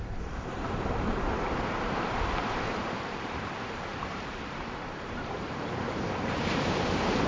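Ocean surf washing in, swelling louder about half a second in and again to its loudest near the end, with wind rumbling on the microphone.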